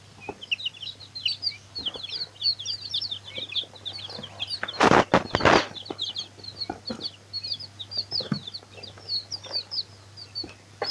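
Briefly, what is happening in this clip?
A brooder full of young chicken, quail and pheasant chicks peeping constantly, many short high chirps overlapping. A few sharp knocks cut through.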